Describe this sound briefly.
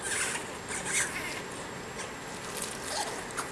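Fox squirrels chattering in about half a dozen short, scratchy bursts while two of them chase each other on a tree trunk.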